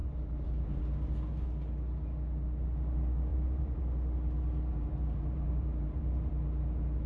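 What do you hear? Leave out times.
Scania N94UD double-decker bus engine running under way with a deep rumble and a steady whine.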